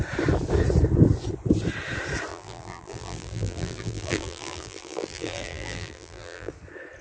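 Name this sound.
dog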